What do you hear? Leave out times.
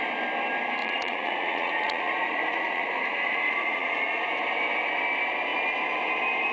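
Lionel O-scale diesel locomotive's onboard sound playing a steady diesel engine running.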